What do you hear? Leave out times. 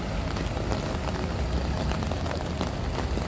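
Rain and city traffic on a wet street: a steady hiss of rain over a low, continuous rumble of engines and tyres.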